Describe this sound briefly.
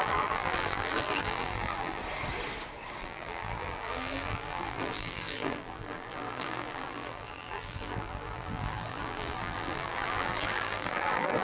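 Two 1/8-scale RC buggies, a Team Associated RC8.2 and an OFNA Jammin running a brushless Traxxas motor, racing on a dirt track.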